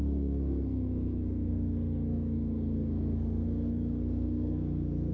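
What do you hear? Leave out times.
A Polaris RZR side-by-side's engine running, heard from inside the open cab as it is driven along a rough trail. Its pitch rises and falls repeatedly with the throttle.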